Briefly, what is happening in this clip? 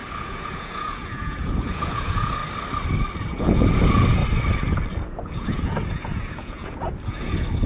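Wind buffeting the microphone in irregular low gusts over the sound of open-sea water around a kayak, with a faint steady whine underneath.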